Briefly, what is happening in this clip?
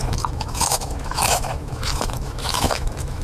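A corgi chewing and crunching food taken from a hand.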